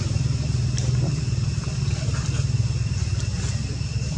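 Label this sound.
ambience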